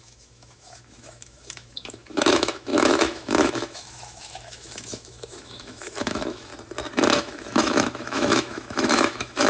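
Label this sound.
cornstarch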